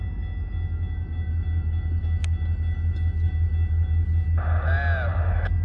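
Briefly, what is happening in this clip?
Diesel locomotive engine running with a steady low rumble as a slow work train approaches.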